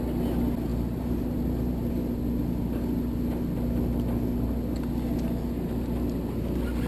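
Steady low hum of the party boat's engines running, an even drone with no change in pitch.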